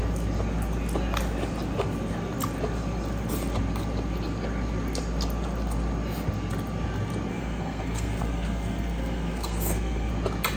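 Soft squishes and small clicks of a bare hand mixing rice with pieces of pork intestine on a wooden plate, one sharper click about ten and a half seconds in, over a steady low hum.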